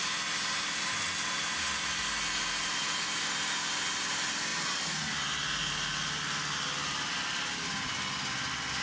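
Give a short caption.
Kubota MU5501 tractor's four-cylinder diesel engine running as the tractor moves.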